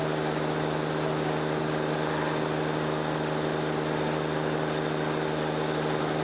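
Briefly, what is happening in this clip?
Tugboat's marine diesel engine running steadily under load while towing, heard from on board as a constant, even drone.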